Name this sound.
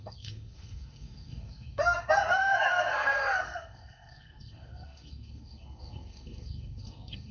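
rooster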